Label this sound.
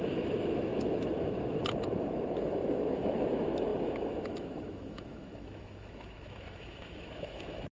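surf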